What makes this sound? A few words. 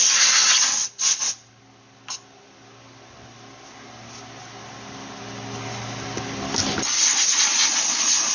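air blow gun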